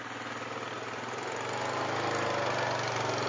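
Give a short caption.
Yamaha Grizzly 700 ATV's single-cylinder engine working along a trail, fading and building again as the quad moves away and comes back.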